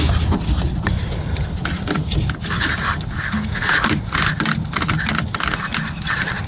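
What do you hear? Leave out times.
Irregular scraping, rustling and small clicks as a plastic air filter restriction indicator is handled and screwed by hand into the air intake.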